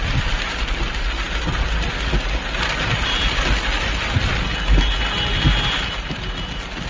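Heavy rain pouring down in a steady hiss, with low rumbling and several soft thumps underneath.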